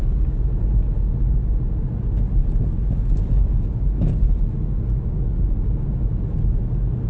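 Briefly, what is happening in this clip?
Steady low rumble of a car's engine and tyres on the road, heard from inside the car, with a few faint clicks scattered through it.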